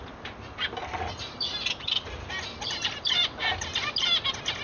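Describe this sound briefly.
A mixed flock of small aviary birds chirping and chattering nonstop, many short overlapping calls at once.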